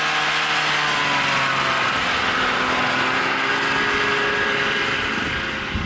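Snowmobile's two-stroke engine running at a steady speed as the sled drives close past, the engine note fading a little near the end. Wind rumbles on the microphone in the last second.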